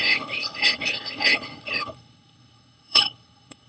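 Metal spoon stirring water in a ceramic bowl, clinking against its sides for about two seconds. A single sharp click follows about three seconds in.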